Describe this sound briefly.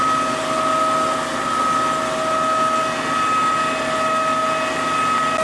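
Maggi 3/50 edgebander running with its conveyor, end-trim and top and bottom trimmer motors on: a steady mechanical hum and whine, one tone pulsing in level, with a few sharp clicks along the way as a panel goes through.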